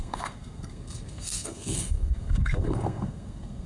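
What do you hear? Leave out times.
Small plastic containers handled close to the microphone: irregular clicks, taps and crinkly, crunchy rustling as they are held up, turned and opened.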